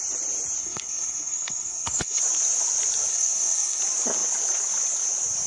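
Insects droning steadily on one high pitch, with a few sharp knocks between about one and two and a half seconds in, the last the loudest.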